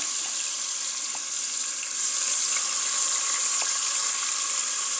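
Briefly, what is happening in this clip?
Seasoned chicken breasts frying in hot oil and butter in a pot.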